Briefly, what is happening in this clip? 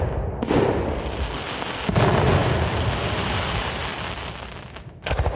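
Aerial firework shells bursting: about six loud booms, each trailing off in a long echo. The gaps between them are irregular.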